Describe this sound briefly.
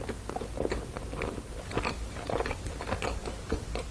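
Close-up chewing of soft, chewy injeolmi rice cakes filled with cream cheese, with many small irregular mouth clicks.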